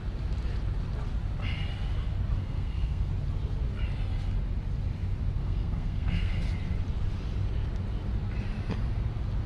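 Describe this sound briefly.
Steady low rumble of outdoor background noise, with a few short, sharper sounds that rise above it.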